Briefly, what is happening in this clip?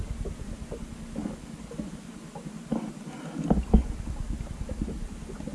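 Muffled underwater audio from a GoPro in its waterproof housing: a steady low hum with scattered faint clicks.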